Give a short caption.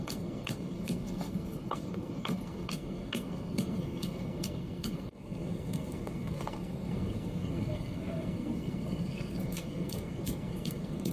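Stone pestle pounding garlic in a stone mortar.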